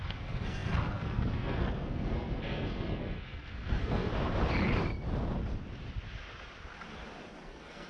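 Skis carving and scraping over packed, chopped-up snow, with surges of hiss through the turns, while wind buffets the camera's microphone with a steady low rumble. The wind rumble eases off about five and a half seconds in.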